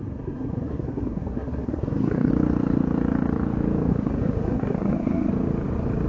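An engine running steadily, a low rumble that grows louder about two seconds in and holds.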